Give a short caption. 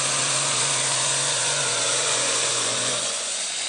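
An International Harvester farm tractor's engine runs hard and steady under load while dragging a pulling sled.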